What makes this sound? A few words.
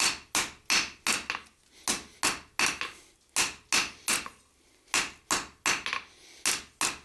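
hammer on anvil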